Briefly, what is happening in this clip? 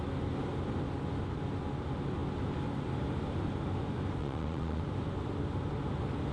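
Mercedes-Benz E 300 S213's four-cylinder turbo engine pulling hard at high speed, heard from inside the cabin, with tyre and wind noise underneath.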